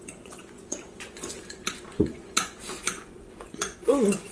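Forks clicking and scraping on plates at a meal, a scatter of sharp separate clicks, with a dull thump about two seconds in and a short vocal sound about four seconds in.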